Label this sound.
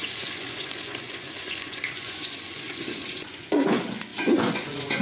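frying onions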